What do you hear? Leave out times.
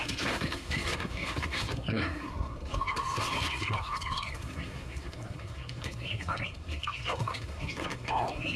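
A pen of young meat chickens and ducklings calling, with many short cheeps and peeps scattered over faint ticks and scratching.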